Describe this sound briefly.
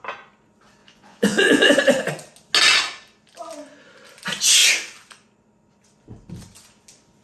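Trading cards and a small metal card tin being handled.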